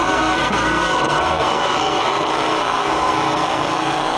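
Professional electric cotton candy machine running, its motor spinning the heated head with a steady whir.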